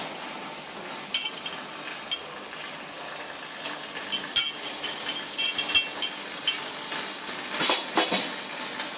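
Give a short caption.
Heavy steel anchor chain links clanking and clinking against each other as the chain is handled: irregular sharp metallic knocks with a short ring, coming in clusters.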